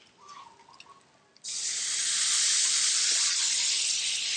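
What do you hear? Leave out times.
Curry paste frying in oil in a wok with a spatula scraping and clicking.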